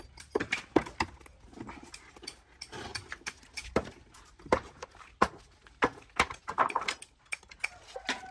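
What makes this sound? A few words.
cut-off saw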